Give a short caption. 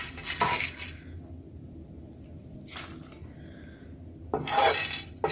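A spoon scraping popcorn across a non-stick frying pan and tipping it into a stainless steel bowl, in several short bursts of scraping and clatter.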